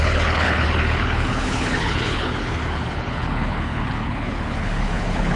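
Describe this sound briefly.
Road traffic on a two-lane road.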